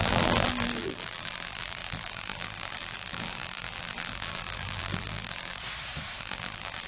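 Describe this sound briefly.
A fully charged Samsung 18650 lithium-ion cell, punctured with an awl, venting violently in thermal runaway.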